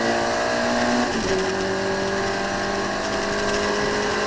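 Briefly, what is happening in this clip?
Citroën AX GTI's four-cylinder engine heard from inside the cabin under hard driving on a circuit.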